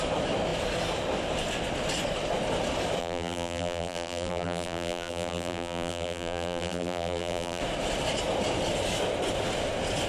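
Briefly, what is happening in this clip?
Container freight wagons rolling past at steady speed: a continuous rumble of steel wheels on rail, with scattered light clicks from the wheelsets.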